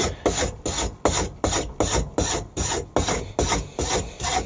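A worn file card's wire bristles scrubbed back and forth along the teeth of a large steel file, a rasping scrape repeated a little over twice a second, clearing clogged debris from the file.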